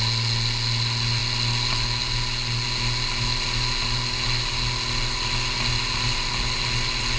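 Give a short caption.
Case IH 1455 XL tractor's turbocharged six-cylinder diesel running through a straight-pipe exhaust stack, heard close up from the tractor.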